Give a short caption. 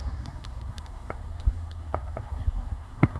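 Fireworks display.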